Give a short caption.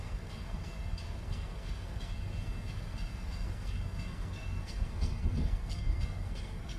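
A stopped diesel passenger train running at idle.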